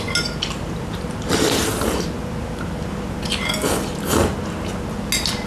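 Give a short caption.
Spoons and forks clinking and scraping against glass and plastic bowls while two people eat, in irregular clinks scattered throughout.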